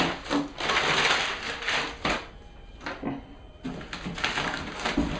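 Paper packing rustling and crinkling as it is pulled out of a shipping box and unwrapped by hand, with a brief lull about two and a half seconds in.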